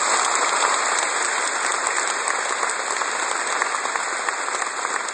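Large audience applauding: a dense, steady clapping of many hands.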